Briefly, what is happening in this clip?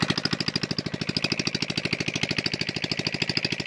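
Old Kubota stationary diesel engine running without a muffler, its bare exhaust giving a loud, rapid, even pulsing as it drives a water pump.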